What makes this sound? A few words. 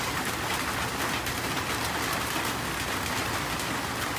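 rain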